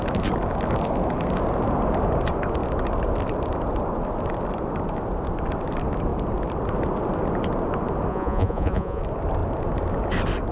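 Strong wind blowing across the microphone: a loud, steady low rumble with scattered light clicks.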